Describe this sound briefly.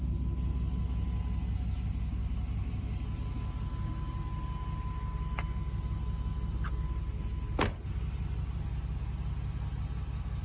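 Engine of a 1996 Chevrolet 1500 pickup with an aftermarket exhaust, idling steadily with a low rumble.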